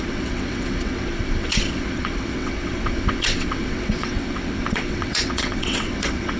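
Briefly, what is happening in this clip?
Sharp plastic clicks and snaps at irregular intervals as a plastic pry tool is worked along the seam of a Toshiba Satellite laptop's plastic base, popping its snap clips loose.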